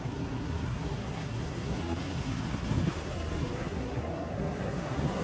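Pickup truck's gasoline V8 engine idling steadily, a low even hum.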